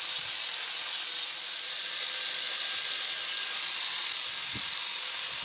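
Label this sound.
angle grinder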